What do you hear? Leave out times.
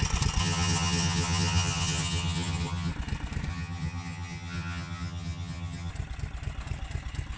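Briggs & Stratton Quantum I/C 5.5 hp single-cylinder four-stroke engine on a Balcar two-wheel tractor idling steadily.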